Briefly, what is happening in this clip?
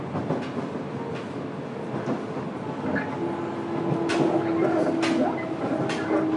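Fukuoka City Subway 1000N-series electric train running, heard aboard the car: a steady rumble with sharp clicks of the wheels over rail joints.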